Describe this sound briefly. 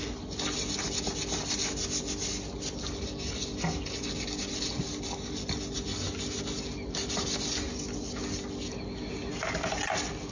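Gloved hands handling and wiping a Tanfoglio Stock II pistol frame during cleaning: soft rubbing and scratching with scattered light clicks of metal parts.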